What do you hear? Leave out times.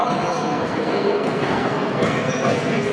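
Basketballs bouncing on a gymnasium's wooden floor under voices that echo around the large hall, with a few short high squeaks.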